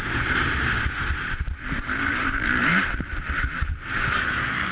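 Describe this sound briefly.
A motocross bike's engine, heard up close from the rider's own bike at racing speed, revving up and down over and over as the throttle is opened and shut, with a few brief dips where the throttle is cut.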